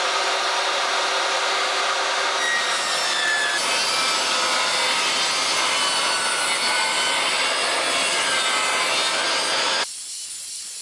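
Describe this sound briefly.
Portable jobsite table saw ripping a long tongue-and-groove board lengthwise, the blade cutting steadily through the wood.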